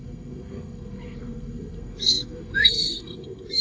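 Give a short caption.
Besra calling repeatedly with short, high notes that rise and fall in pitch.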